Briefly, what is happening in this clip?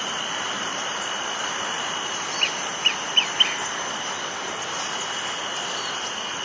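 Blue-tailed bee-eater calling.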